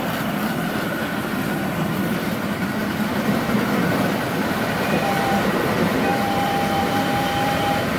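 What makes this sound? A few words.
steam locomotive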